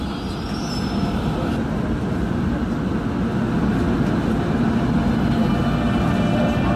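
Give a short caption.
Incheon Metro Line 1 train's traction motors whining under their Alstom IGBT inverter, over a steady wheel and rail rumble.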